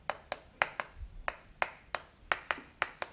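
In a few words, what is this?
chalk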